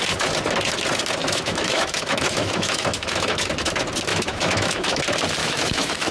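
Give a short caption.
Heavy wind-driven rain mixed with hail pelting the car's roof and windshield, heard from inside the cabin as a dense, continuous patter of impacts that does not let up.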